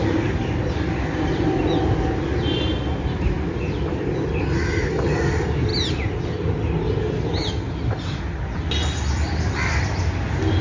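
Birds calling now and then: a few harsh calls and some quick high chirps over a steady low rumble.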